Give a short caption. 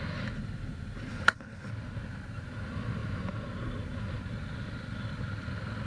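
Yamaha YBR 250's single-cylinder engine running while riding, with wind and road noise on the mounted camera's microphone.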